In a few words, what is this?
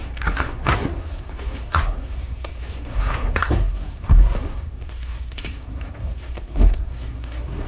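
gym chalk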